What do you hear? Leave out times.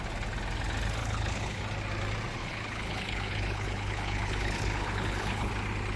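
Diesel engines of a JCB backhoe loader and a Massey Ferguson tractor pulling a loaded soil trolley, running steadily.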